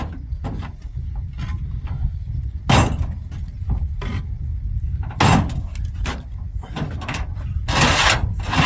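Concrete blocks being handled in a pickup truck bed: two sharp heavy knocks of block on block, a few lighter clicks, then two longer scrapes near the end, over a steady low rumble.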